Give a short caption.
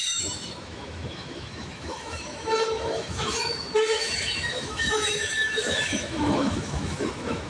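Freight train of covered hopper cars rolling past at close range, a continuous loud rumble and knocking of wheels on rail.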